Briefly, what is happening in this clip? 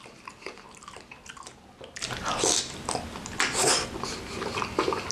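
Close-miked wet chewing and mouth sounds of a person eating chewy bakso aci (tapioca meatballs) in spicy broth: irregular smacks, squelches and small clicks.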